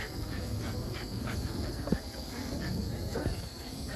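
Steady high-pitched insect buzz and repeated chirping from the trees, with a few soft scuffs of feet on dry leaf litter.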